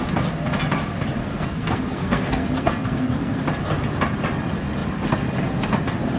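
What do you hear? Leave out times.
Railway train running, its wheels clicking over the rail joints over a steady low rumble.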